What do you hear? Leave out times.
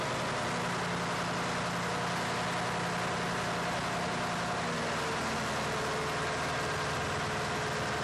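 Fire truck's engine running steadily and loudly, its pitch stepping up and down a few times as it powers the aerial ladder.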